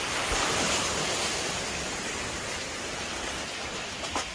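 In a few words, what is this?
waves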